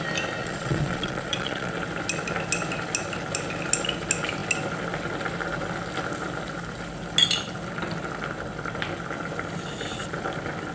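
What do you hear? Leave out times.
Chicken and vegetables sizzling in a pot while a plastic spoon stirs them, the spoon knocking sharply against the pot about a dozen times.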